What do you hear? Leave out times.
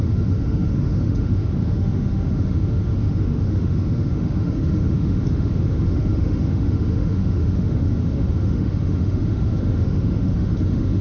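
Cabin noise inside a Boeing 777-200ER during the climb after takeoff: a steady deep roar of the twin jet engines and airflow, with faint steady humming tones over it.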